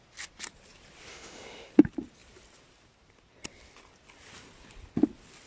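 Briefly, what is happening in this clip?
Handling noise of chanterelles being picked by hand from moss and low forest-floor plants: soft rustling of leaves and moss with irregular sharp clicks and knocks.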